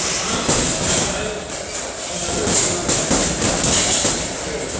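Boxing gloves hitting heavy punch bags: irregular thuds from several people punching at once, over a steady background noise.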